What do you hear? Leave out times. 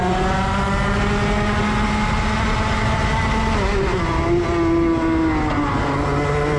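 Go-kart engine heard from the driver's seat during a lap.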